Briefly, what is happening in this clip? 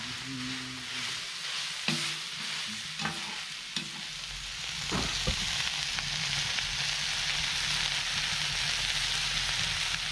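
Ground meat with onion and tomato sizzling in a plow-disc pan (disco de arado) over a wood fire, stirred and scraped with a long-handled metal spatula.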